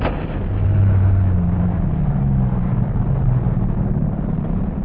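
A foam model aircraft slamming into grass with one sharp crash about a quarter of a second in, followed by a steady low rumble.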